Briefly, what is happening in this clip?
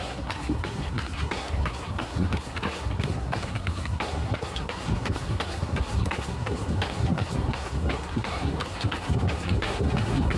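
Running footsteps on a gravel path, an even, steady stride of crunching foot strikes.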